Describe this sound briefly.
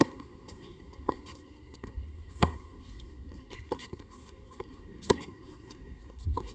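Tennis rally on a hard court.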